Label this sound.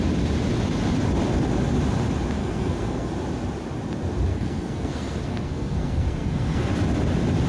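ocean waves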